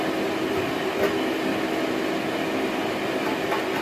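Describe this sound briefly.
Small MIG welder switched on and idling: its cooling fan and transformer give a steady hum with one held tone.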